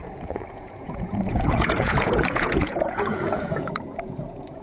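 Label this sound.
scuba bubbles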